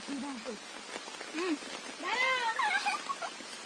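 Heavy rain falling on flooded pond water, a steady hiss, with a few short high-pitched vocal calls over it, the loudest a little past the middle.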